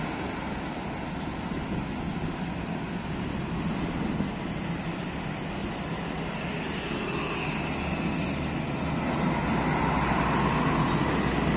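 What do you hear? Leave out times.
Highway traffic noise from passing vehicles.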